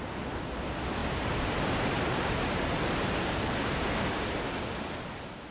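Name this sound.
noise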